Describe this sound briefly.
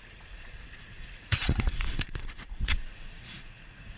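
A spinning rod and reel being cast.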